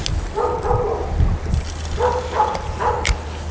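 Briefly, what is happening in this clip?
A dog barking in short groups of two or three.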